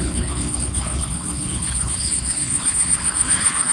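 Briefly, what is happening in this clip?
Crickets or other insects trilling.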